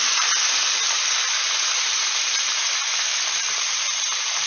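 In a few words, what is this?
frying vegetables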